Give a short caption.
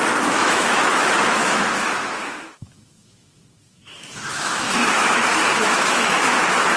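Audience applauding in a large church.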